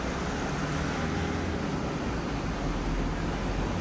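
Busy seafront ambience: a steady, loud, even rush of noise with a fluttering low rumble, with no single sound standing out.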